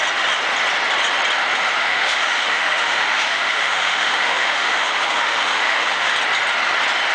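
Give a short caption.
Automatic beer-bottle washing machine running: a steady, dense mechanical clatter from its chain-driven conveyor and the glass bottles it carries, with faint ticks throughout.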